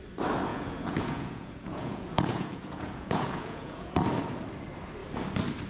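A padel rally: the ball struck back and forth with rackets and bouncing, about seven sharp pops roughly a second apart.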